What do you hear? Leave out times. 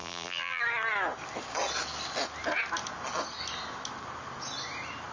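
Kitten meowing.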